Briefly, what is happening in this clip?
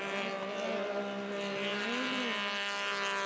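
A pack of UTV race engines rising and falling in pitch as the side-by-sides accelerate and lift off the throttle around the dirt course, several engines overlapping.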